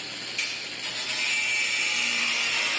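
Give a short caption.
Angle grinder cutting off a seized, cross-threaded fender bolt that cannot be unscrewed.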